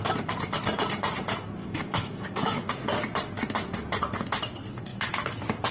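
Peeled potato being slid back and forth over the blade of a red plastic hand slicer, a quick run of short scraping strokes, several a second, as round slices drop onto a steel plate beneath.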